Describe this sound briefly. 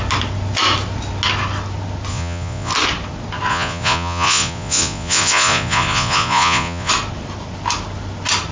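A screwdriver and loose bolts clicking and scraping against the metal of a BMW N54 engine's crankcase as the bolts are flicked out.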